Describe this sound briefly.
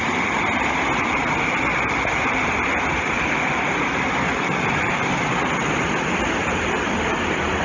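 Waterfall: a heavy curtain of water falling onto rock, heard close up from the path behind it, a steady unbroken rush.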